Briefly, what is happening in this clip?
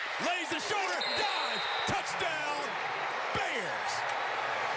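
Football stadium crowd noise: many voices cheering and yelling together.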